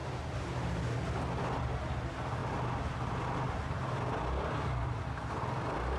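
Yamaha Nouvo 5 scooter's engine running steadily, with a low, even hum and no revving.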